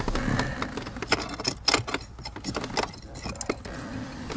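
Scattered clicks, taps and light rattles of parts and tools being handled, over a low rustling.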